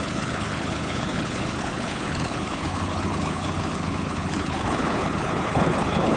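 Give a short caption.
Boat motor running steadily at trolling speed under a constant hiss of rain and wind on the water.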